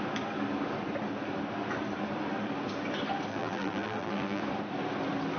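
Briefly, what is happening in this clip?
Aquarium water churning and bubbling, with the steady hum of the tank's pump underneath.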